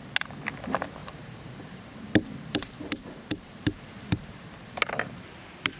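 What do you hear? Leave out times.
Walnuts being cracked open one at a time on a flat stone.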